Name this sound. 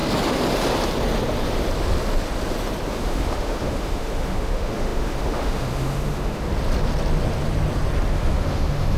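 outboard motor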